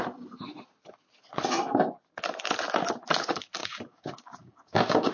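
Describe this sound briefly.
Hands opening a Panini Court Kings basketball card box and tearing open the foil pack inside: crinkling and rustling of the wrapper and cardboard in irregular bursts, with a few knocks as the box is handled.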